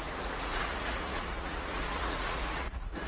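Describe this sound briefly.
Jet engines of a twin-engine wide-body airliner running as it rolls along the runway: a steady rushing noise, with wind buffeting the microphone.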